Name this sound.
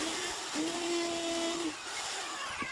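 electric drill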